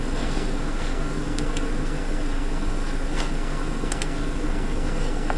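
Steady electrical hum and hiss of the recording setup, with a few faint computer-mouse clicks: two quick pairs and a single click near the end.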